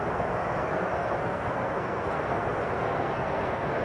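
Military fighter jet's engines at full takeoff power with afterburner lit, a steady, loud rushing noise as the jet accelerates down the runway.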